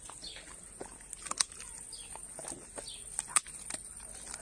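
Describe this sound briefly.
Czechoslovakian wolfdog chewing a raw pork blade bone.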